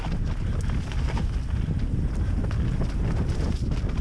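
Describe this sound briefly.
Wind buffeting the onboard camera microphone of a Banshee Rune mountain bike descending fast on a dirt trail, a steady low rumble. Tyres roll over the dirt, with scattered knocks and rattles from the bike as it hits bumps.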